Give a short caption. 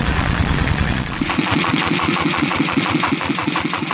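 The single-cylinder Kubota diesel of a two-wheel hand tractor running steadily with a dense, low, even chug.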